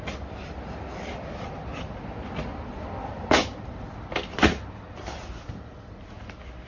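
Large corrugated cardboard shipping box being worked open: rustling and scraping cardboard, with two sharp cracks about a second apart midway as an end flap is pulled open.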